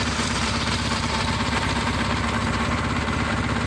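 Case garden tractor engine running steadily with an even, regular beat, through a custom-built dual-outlet exhaust; it sounds pretty decent.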